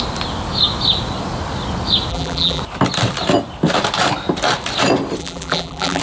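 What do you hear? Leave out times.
Metal tool scraping and knocking into a rotten timber weatherboard.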